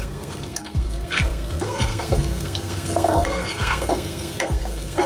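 Spice-coated raw banana slices sizzling as they shallow-fry in hot oil in a non-stick frying pan, while a spatula stirs them, knocking and scraping against the pan every second or so.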